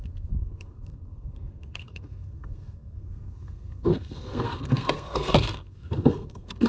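Rustling, scraping and knocks as a plastic tackle box and the lid of a plastic cooler are handled and opened, loudest from about three and a half seconds in, over a steady low rumble.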